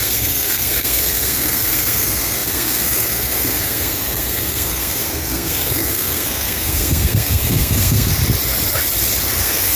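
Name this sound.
bird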